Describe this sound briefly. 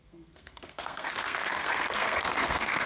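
Audience applauding.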